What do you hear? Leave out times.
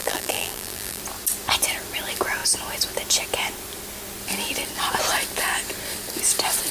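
A woman whispering close to the microphone, too quietly for words to be made out, with scattered short clicks throughout.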